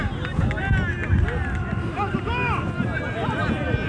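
Players calling and shouting to one another across a soccer field, distant and overlapping, with a single thump about a second in.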